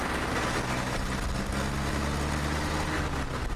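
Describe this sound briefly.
Street traffic: motor vehicle engines running and passing close.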